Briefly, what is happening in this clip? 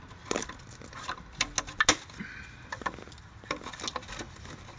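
Stamped sheet-metal heat shield being wiggled and bent out of place under a truck, with many irregular metallic clanks, clicks and rattles.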